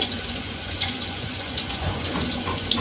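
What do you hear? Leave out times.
Hot cooking oil in an aluminium pot over a gas burner, crackling and spitting with a steady hiss.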